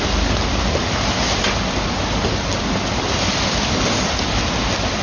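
Steady rain falling, with a low wind rumble on the microphone.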